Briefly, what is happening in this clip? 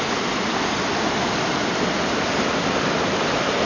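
Steady rush of a rain-swollen waterfall on the Mojaflores river, the even sound of a large volume of falling water.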